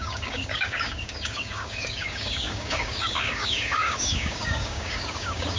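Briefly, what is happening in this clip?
A flock of chickens clucking and calling in short, scattered notes.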